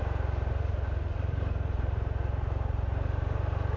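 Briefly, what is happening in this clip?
Motorcycle engine running steadily while under way.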